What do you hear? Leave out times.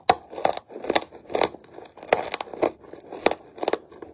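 Dry chalk being bitten and chewed close to the microphone.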